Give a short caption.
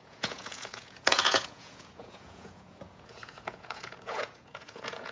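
Plastic crinkling and rustling as hands rummage through a small blue woven-plastic IKEA bag keyring, with scattered sharp clicks and crackles.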